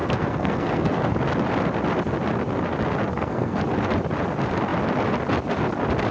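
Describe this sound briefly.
Wind buffeting the microphone at the open door of a fast-moving passenger train, over the steady running noise of the coach on the rails.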